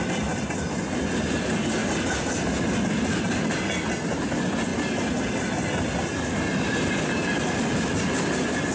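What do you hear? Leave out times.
Freight train of rail tank cars rolling past, its steel wheels running over the rails in a steady, loud clatter with a thin high ring.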